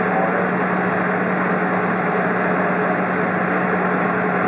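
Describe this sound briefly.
Cessna's engine and propeller running steadily, heard inside the cabin as the plane taxis along the runway after landing.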